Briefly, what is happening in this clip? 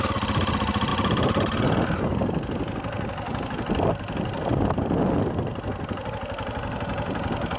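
KTM single-cylinder four-stroke dirt bike engine running under load on a rough trail, the revs rising and falling with the throttle several times. Irregular knocks and rattles come from the bike over rocks.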